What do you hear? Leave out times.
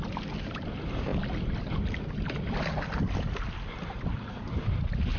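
Water slapping and splashing around a kayak, with irregular knocks and rattles of gear against the hull, and wind on the microphone.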